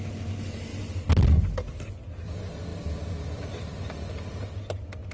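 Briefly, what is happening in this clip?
A UD Quester truck's diesel engine idling with a steady low hum.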